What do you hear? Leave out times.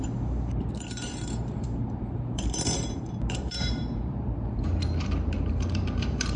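Small seashells being set into a clear glass shell-shaped dish, clinking against the glass and against each other.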